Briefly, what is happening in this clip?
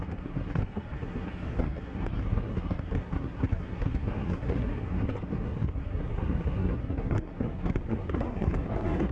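Wind rushing and buffeting over the microphone of a motorcycle moving at speed, with road noise underneath.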